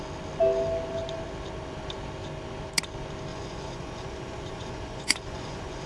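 Two sharp computer mouse clicks, about two seconds apart, over a steady background hum. A short tone sounds for under a second near the start.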